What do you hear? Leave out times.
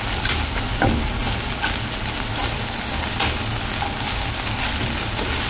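Pork chops and sliced onion frying in a pan, sizzling steadily, with metal tongs tapping and scraping the pan now and then.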